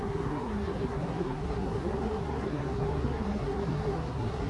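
Steady low rumble with a constant hum underneath, unchanging and with no distinct knocks or other events.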